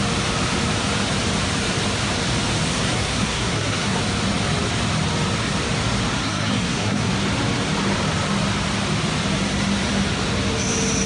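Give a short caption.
Steady machine-shop noise from running CNC machinery: an even hiss with a low hum underneath.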